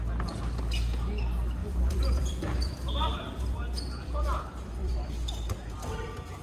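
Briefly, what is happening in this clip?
Dodgeballs being thrown and smacking onto a hard court and off players in a quick, irregular run of sharp hits, mixed with short shouts from the players. A steady low rumble runs underneath.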